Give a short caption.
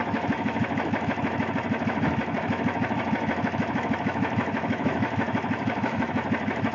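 Small engine of a motorized outrigger fishing boat (bangka) running steadily at an even, rapid putter, unchanging throughout.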